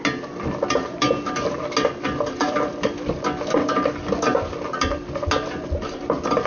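Wooden spatula stirring onions, green chillies and cashews in a stainless steel pot, with irregular clicks and knocks against the metal. Under it, a light sizzle of the pot's contents frying in ghee and oil.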